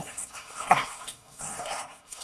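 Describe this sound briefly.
Raw chicken liver and chicken pieces squelching wetly as a hand mixes them in their marinade in a steel bowl. The sound comes in irregular bursts, with a few sharper slaps.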